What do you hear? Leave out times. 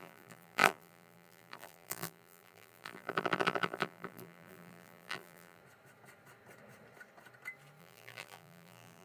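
Metal parts and hand tools clinking and knocking against a steel bench vice while a small steel bolt with a ball-knobbed lever is handled and clamped in its jaws: scattered sharp metallic clicks.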